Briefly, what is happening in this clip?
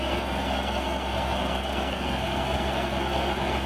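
Upton MT855 tractor's 290 hp Cummins diesel engine running steadily under load as it drags a pulling sled.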